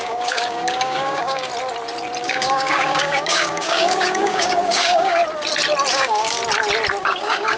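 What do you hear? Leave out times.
Oset 24R electric trials bike's motor whining steadily as it rides a bumpy grass track, its pitch wavering slightly with speed, with scattered clicks and knocks from the bike over the bumps.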